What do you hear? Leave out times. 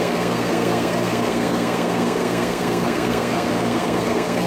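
Outdoor central air-conditioner condensing units, among them a Goodman GSX14, running: a steady rush of air from the condenser fan over a low compressor hum.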